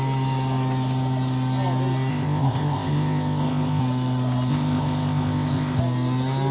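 Steady, unchanging low electrical hum with a faint higher whine riding on it.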